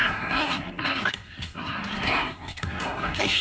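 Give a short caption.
Domestic cat growling and yowling in protest.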